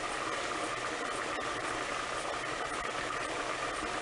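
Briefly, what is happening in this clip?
Pot of lima beans and ham hocks at a hard boil, with steady bubbling and hissing and many small scattered pops.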